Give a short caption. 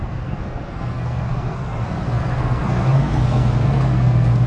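Road traffic: motor vehicles running past with a steady low rumble.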